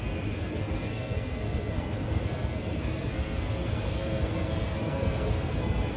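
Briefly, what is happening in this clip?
Freight train of autorack cars rolling past: a steady rumble of steel wheels on the rail, heaviest in the low end, running evenly without a break.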